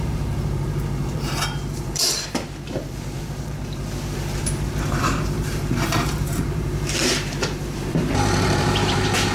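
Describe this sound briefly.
A steel powder-coating fixture holding a hairpin table leg is handled and loaded into a benchtop electric oven.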